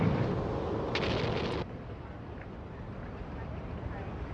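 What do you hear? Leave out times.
A rock blast going off.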